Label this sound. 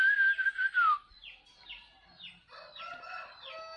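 rooster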